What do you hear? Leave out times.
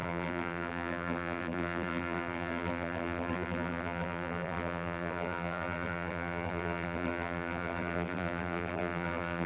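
Live rock band with distorted electric guitar and bass playing a dense, unbroken wall of noise. It is heard through a crude, overloaded audience recording made on a Minidisc.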